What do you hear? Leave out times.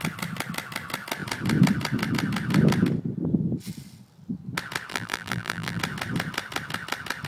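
Orange-tipped toy rifle firing in full-auto bursts of rapid, even clicking.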